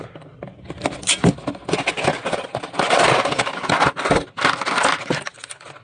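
Scissors snipping the seal of a cardboard figure box in a few sharp clicks. Then a clear plastic blister tray is slid out of the box and handled, rustling and clicking.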